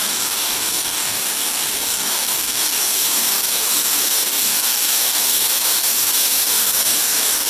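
Steady rushing hiss of a small waterfall pouring off a rock ledge and splashing onto the rocks below. One short knock comes near the end.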